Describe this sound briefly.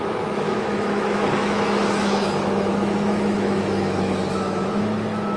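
Diesel engine of heavy tracked forestry machinery running steadily.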